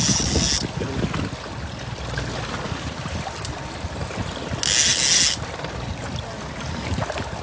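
Wind rumbling on the microphone over choppy water around a boat, with two short bursts of hiss, one near the start and one about five seconds in.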